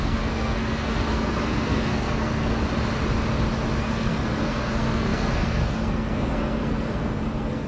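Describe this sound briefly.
Heavy diesel farm machinery running steadily at work.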